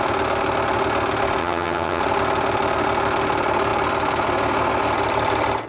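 Juki MO-50e overlock (serger) running steadily as it stitches a test seam through fabric, a fast even mechanical whir that stops abruptly about five and a half seconds in. It runs smoothly now that its broken needle plate has been replaced.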